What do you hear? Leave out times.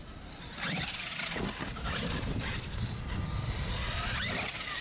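Radio-controlled monster truck being driven hard on a dirt track. Its motor whines up and down in pitch with each burst of throttle, over the rough noise of its tyres on dirt and leaves.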